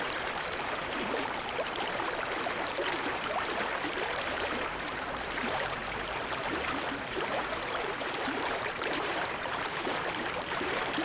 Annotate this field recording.
Close-up recording of Vilnelė river shore. Recorded with ZOOM H5.